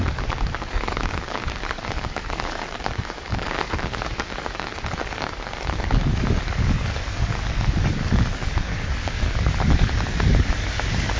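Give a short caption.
Rain falling steadily on wet paving, a continuous patter and hiss.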